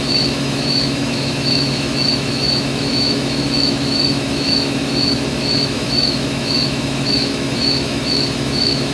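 A cricket chirping steadily, about two chirps a second, over a faint low electrical hum.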